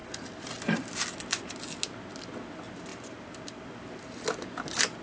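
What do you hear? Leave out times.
Clear adhesive tape being pulled off the roll and pressed and rubbed down over an acrylic sheet on a plastic crate.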